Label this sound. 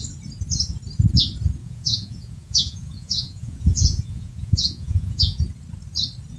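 bird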